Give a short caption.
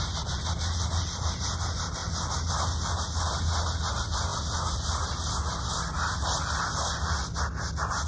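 Stiff hand brush scrubbing the face of a stone headstone in quick, rhythmic back-and-forth strokes.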